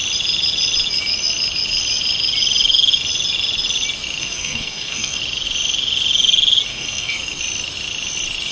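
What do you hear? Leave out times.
Night insects calling together.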